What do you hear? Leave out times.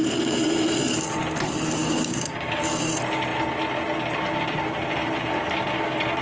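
Harrison lathe running under power while a single-point tool cuts an internal screw thread in a chuck back plate, a steady, ringing cutting sound.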